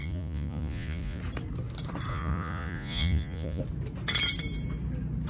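Sweeping with a stick broom and a dustpan on a concrete path: a soft swish, then two sharp clinks about three and four and a half seconds in, the second louder.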